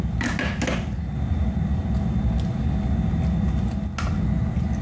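Steel kitchen utensils knocking: three sharp clacks about half a second in as the mixer jar and a steel container are handled, then a single knock about four seconds in as the jar is tapped against the rim of a non-stick kadai to shake out coconut paste. A steady low hum runs underneath throughout.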